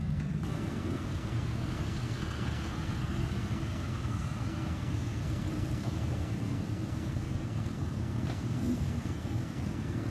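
Motorcycle engines running, a steady low rumble.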